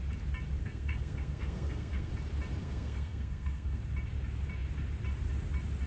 Fishing Boat with surfing boy and mum, Lamma Island